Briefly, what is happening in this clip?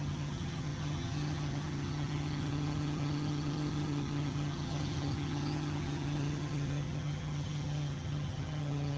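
Kubota B2601 compact tractor's three-cylinder diesel engine running steadily as the tractor digs soil with a front-loader stump bucket.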